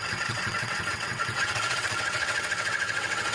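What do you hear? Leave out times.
Batavia 18 V cordless reciprocating saw running at speed, its blade sawing through a metal pipe with a steady, rapid rasping buzz.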